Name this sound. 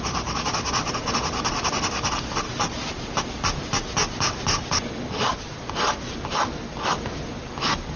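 pencil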